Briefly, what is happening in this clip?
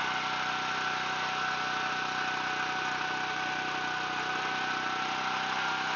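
Small Honda stationary engine running steadily, driving a motorcycle front wheel at speed while its brake shoes, coated in fine grinding paste, rub the high spot of an out-of-round brake drum to lap it true. Under the engine there is a high whine that sags slightly in pitch a few times.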